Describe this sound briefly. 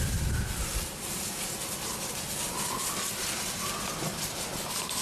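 Soft-wash spray gun hissing steadily as cleaning solution is sprayed onto clay roof tiles.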